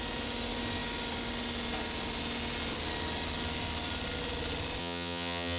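Oil tanker engine-room machinery running: a loud, unbroken din with a few steady humming tones over a wide noise, from the ship's running engines, pumps and centrifugal oil purifiers.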